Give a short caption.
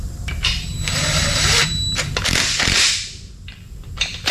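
DeWalt cordless drill running in short bursts with a socket, driving in the bolts of a replacement timing-chain guide on an LS V8 block.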